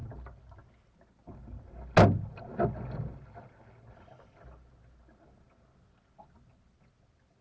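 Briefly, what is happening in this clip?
Water splashing and sloshing around a sea kayak as it is capsized and rolled back upright, heard close at the deck. It comes in loud bursts with a few sharp knocks, with a quieter spell in between.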